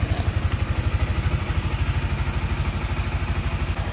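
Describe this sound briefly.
Yamaha Sniper 155R's single-cylinder four-stroke engine idling steadily with an even, rapid putter.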